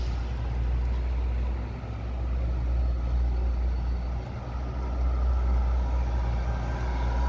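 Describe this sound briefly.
Volvo semi-truck tractor hauling a refrigerated trailer, its diesel engine running as it drives slowly past and turns, with wind rumbling on the microphone.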